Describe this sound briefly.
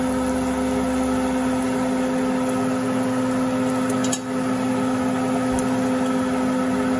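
Kitchen exhaust fan over the stove running with a steady, even hum.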